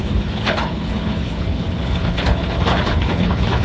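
Inside a moving car: steady engine and road rumble, with a few brief sharper sounds about a second in and again near the end.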